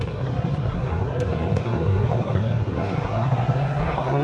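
Alfa Romeo Giulia Quadrifoglio's 2.9 L twin-turbo V6 and an Audi estate's engine idling side by side on a drag-strip start line, with the engine note climbing in pitch near the end as the revs rise for the launch.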